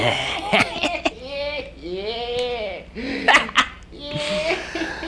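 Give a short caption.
A puppeteer's voice making wordless character noises that swoop up and down in pitch.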